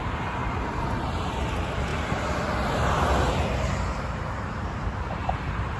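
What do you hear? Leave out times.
Road traffic on a multi-lane divided highway.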